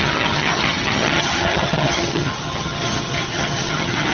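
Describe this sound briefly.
Electric dental chair reclining.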